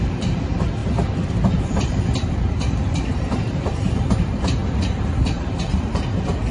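Taiwan Railways E1000 push-pull Tze-Chiang express cars passing: a steady rumble of steel wheels on the rails, with regular clickety-clack clicks from the wheels over rail joints, about two to three a second.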